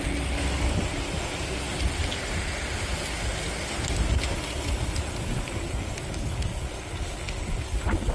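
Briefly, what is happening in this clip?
Wind buffeting the microphone while riding an electric bike along an asphalt street, over the low rumble of the ride.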